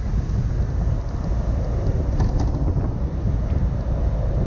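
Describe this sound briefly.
A car driving steadily along a paved road: a constant low rumble of engine and tyres, with wind buffeting the microphone.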